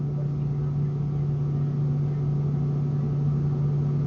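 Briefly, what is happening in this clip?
Steady low machine hum with a strong low tone and a ladder of fainter overtones, unchanging apart from a slow slight rise in level.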